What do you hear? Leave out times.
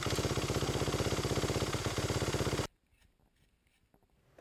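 Dirt bike engine running with a fast, even pulse.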